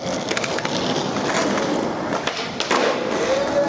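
A brief burst of TV static hiss, then skateboard wheels rolling over asphalt: a steady rough rumble with scattered clicks.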